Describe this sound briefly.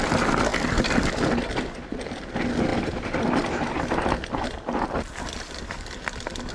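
Mountain bike rolling slowly down a dirt trail: steady tyre noise on dirt and stones, with frequent small clicks and knocks as the bike rattles over the ground.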